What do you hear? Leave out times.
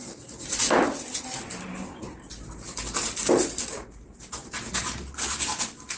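A kitchen knife sawing through an aluminium-foil-wrapped roll of set date-and-biscuit mix on a plastic chopping board.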